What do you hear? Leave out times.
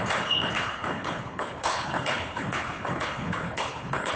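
Fast, steady table tennis rally.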